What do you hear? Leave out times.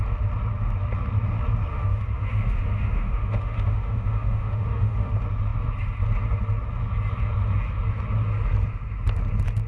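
Wind rushing over a handlebar-mounted action camera's microphone as a road bike races in a pack at about 20 to 25 mph, a loud, steady low rumble. A few sharp knocks cut through it.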